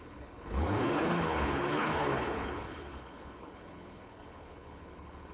E-type Jaguar, car engine, rev-twice ,mono
E-type Jaguar engine recorded reving twice standing infront of the car hearing more of the engine.